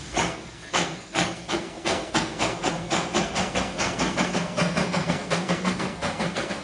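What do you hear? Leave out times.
Darjeeling Himalayan Railway B-class saddle-tank steam locomotive pulling away.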